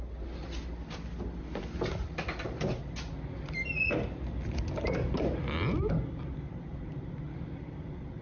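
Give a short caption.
Scattered knocks, clicks and rustling of things being handled and moved about.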